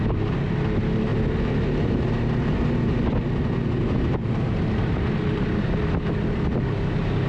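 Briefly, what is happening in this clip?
Snowmobile engine running steadily at an even cruising speed, heard from the rider's seat.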